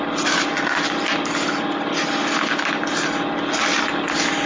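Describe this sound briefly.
Pages of a hardcover photobook being turned by hand: three papery rustles with a few sharp snaps of the stiff pages.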